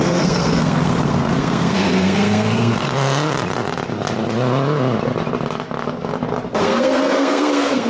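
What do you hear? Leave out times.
Rally cars' engines revving hard and falling back again and again as they accelerate and brake through tight corners, with brief tyre squeals. Several passes are cut one after another, so the sound changes abruptly a few times.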